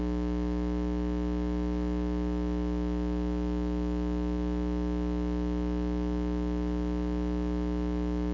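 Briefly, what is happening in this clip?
Steady electrical mains hum: a low buzz with several evenly spaced overtones and a faint hiss under it, never changing in pitch or level.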